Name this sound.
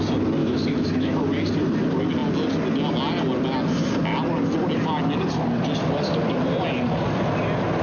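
race car engines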